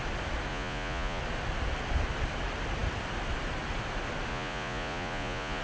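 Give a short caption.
Heavy rain falling steadily on corrugated sheet roofs and tiles, with water pouring off the roof edges: a dense, even hiss.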